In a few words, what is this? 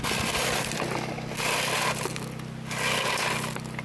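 sifting screen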